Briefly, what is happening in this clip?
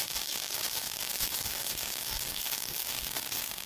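MIG (gas-shielded wire) welding arc laying a low-amperage outside corner weld on steel plate: a dense crackling and sputtering.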